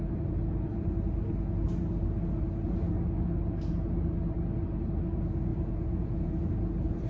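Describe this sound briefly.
Scania K230UB city bus's nine-litre five-cylinder diesel idling while the bus stands still, heard from inside the cabin as a steady low rumble and hum. A few faint ticks and rattles come over it.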